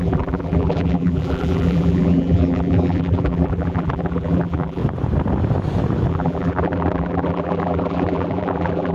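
Steady wind buffeting the microphone on a moving bike, with a continuous rush of road and riding noise beneath it.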